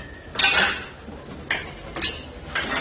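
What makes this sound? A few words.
firewood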